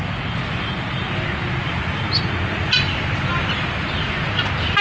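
A single short honk about four and a half seconds in, over a steady low outdoor hum, with a faint click about two and a half seconds in.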